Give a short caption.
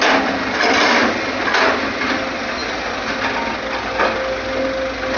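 Sumitomo hydraulic excavator running steadily under load, with repeated sudden clunks, scrapes and clatter as the bucket digs earth and soil and rocks drop into a dump truck's steel bed.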